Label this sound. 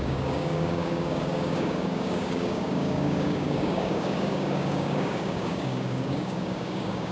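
motorboat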